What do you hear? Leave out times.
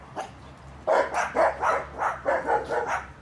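A dog barking in two runs.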